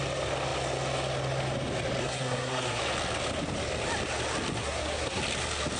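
Hawker Sea Fury's Bristol Centaurus radial piston engine running as the fighter taxis close by, a steady low drone that settles to a lower pitch about three seconds in.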